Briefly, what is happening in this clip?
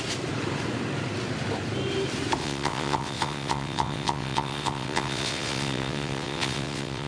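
Cleaver chopping roast pork on a wooden chopping block.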